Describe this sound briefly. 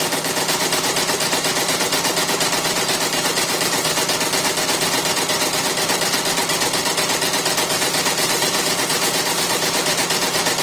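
CNY E900 computerized embroidery machine stitching a design, its needle running in a fast, steady clatter of strokes as the hoop is moved under it.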